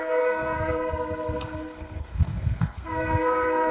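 Approaching locomotive's multi-chime air horn sounding: one long blast, a break, then a second long blast starting about three seconds in, part of a sequence for a grade crossing. A low, uneven rumble runs underneath.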